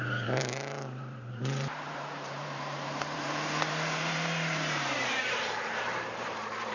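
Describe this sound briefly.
Racing car engines at full throttle on a hill climb, the pitch climbing hard and dropping at each gear change as the cars accelerate uphill.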